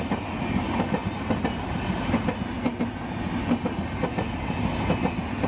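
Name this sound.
train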